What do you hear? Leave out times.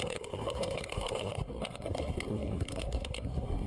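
Mountain bike riding down a rough dirt and rock trail: steady wind buffeting the microphone and tyre rumble, with frequent sharp knocks and rattles as the bike bounces over rocks and roots.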